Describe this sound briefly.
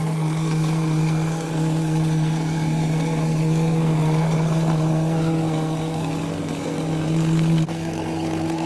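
Vibrating plate compactor's small petrol engine running as the plate is worked over a sand bed.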